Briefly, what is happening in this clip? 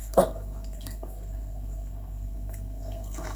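Soft chewing and wet mouth sounds from eating a chocolate-glazed donut.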